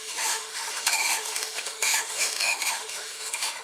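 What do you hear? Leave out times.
Wooden spoon stirring and scraping a passion fruit and gelatine mixture in a stainless steel saucepan on a portable gas stove, with a few sharp knocks of the pan and spoon against the metal. A steady hiss, from the burner on low heat, cuts off shortly before the pan is lifted with a last knock.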